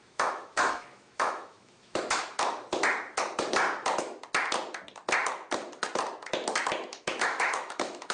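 A slow clap: a few lone hand claps spaced out at first, then from about two seconds in several people clapping together, quicker and overlapping.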